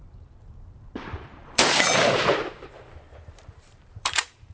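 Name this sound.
rifle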